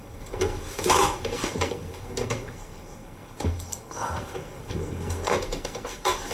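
Hard plastic clicks and knocks as a hand places and adjusts spring clamps on a clear plastic model submarine hull, with one sharp clack about a second in and a few lighter knocks near the end.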